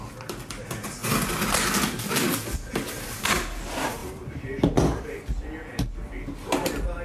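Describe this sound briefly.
Cardboard case being opened by hand and the boxes inside handled: cardboard rustling and scraping, with sharp knocks and clicks throughout.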